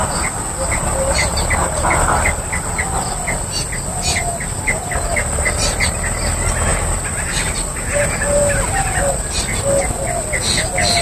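Jungle bush quail calling: a long run of short high notes, about three a second. Fainter, lower short notes join in during the second half.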